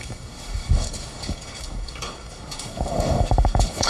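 Irregular knocks and thumps with shuffling from people moving about in a classroom, the loudest about a second in and a quicker run of knocks near the end.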